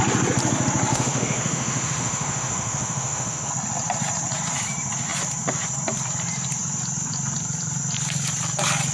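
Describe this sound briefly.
Steady rural ambience: a constant high insect-like drone over a low pulsing hum, with a few sharp clicks and ticks scattered through.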